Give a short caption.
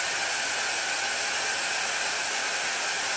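Air assist on a Neje dual-diode laser module blowing a steady hiss of air while the laser cuts.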